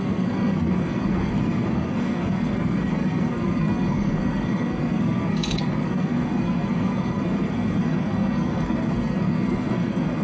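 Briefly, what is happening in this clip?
A steady mechanical hum of a running motor or fan.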